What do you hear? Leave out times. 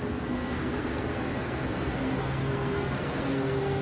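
EP09 electric locomotive hauling a rake of passenger coaches slowly past.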